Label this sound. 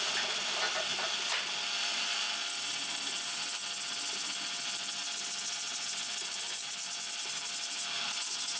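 parts washer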